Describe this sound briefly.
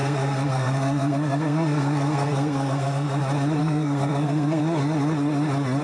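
Single-cylinder dirt bike engine being ridden off-road, its revs rising and falling.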